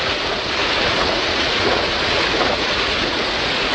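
Steady, even rushing noise of a steel pipe mill's strip-preparation line running, with no distinct beat or tone.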